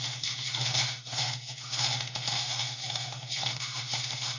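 Plastic packaging crinkling and crackling as it is handled and opened, with a steady low hum underneath.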